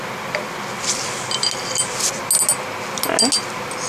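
Light clinks of glassware: a glass dropper or pipette tapping against a glass test tube while hydrochloric acid is dispensed into it, a few short ringing clicks in three small clusters.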